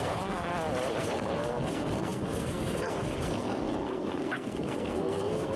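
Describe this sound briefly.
ATV engine running under riding, its pitch rising and falling as the throttle changes, with wind rushing over the microphone.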